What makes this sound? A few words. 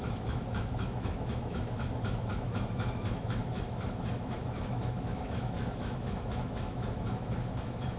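hoist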